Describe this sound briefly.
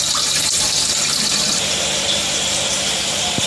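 Water splashing and trickling steadily in a turtle aquarium, with a dense patter of small drips.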